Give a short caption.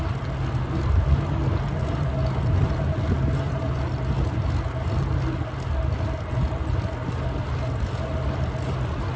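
Wind buffeting the microphone of a camera on a moving bicycle.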